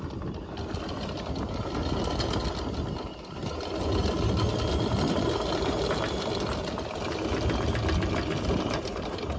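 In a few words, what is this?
anchor windlass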